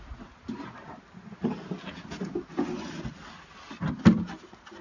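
A homemade plywood concrete-pier form being lowered into a hand-dug hole and worked into place: irregular scraping and bumping of wood against soil, with a sharp knock just before four seconds in.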